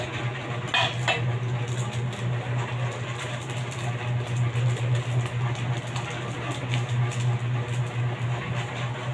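Two sharp metallic clinks of kitchenware about half a second in, a fraction of a second apart, over a steady low hum.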